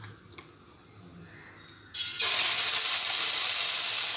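Onion paste dropped into hot oil in an aluminium kadai, setting off a loud, steady sizzle that starts suddenly about two seconds in. Before it, only a few faint clicks.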